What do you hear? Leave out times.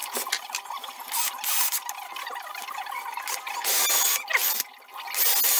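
Workshop sounds of screwing a plywood piece together: a cordless drill/driver running in several short bursts, with clicks and knocks from bar clamps being handled.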